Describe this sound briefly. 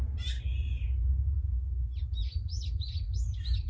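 Small birds chirping.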